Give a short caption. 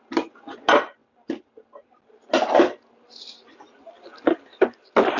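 Kitchen dishes and utensils clattering: a string of separate clinks and knocks.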